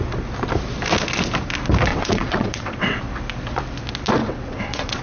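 Cardboard box rustling and scraping, with scattered knocks, as a cordless push lawn mower is lifted out of it. A single heavy thump comes about two seconds in as the mower is set down.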